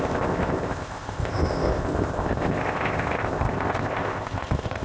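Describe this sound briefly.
Wind buffeting the microphone of a moving vehicle, with the vehicle's engine and road noise running underneath.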